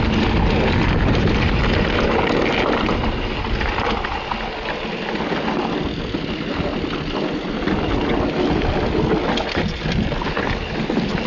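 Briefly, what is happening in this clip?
Mountain bike riding over a rough, rocky trail: tyres crunching and the bike rattling with many sharp clicks, louder in bursts, over a low rumble of wind on the microphone.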